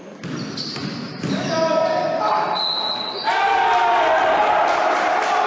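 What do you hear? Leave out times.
A basketball game on a wooden sports-hall court: a ball bouncing and feet on the floor, with players' unintelligible shouts echoing in the hall.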